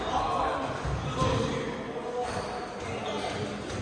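Squash court between rallies: players' footsteps and shoe scuffs on the hardwood floor in a reverberant hall, with voices in the background and no clear ball strikes.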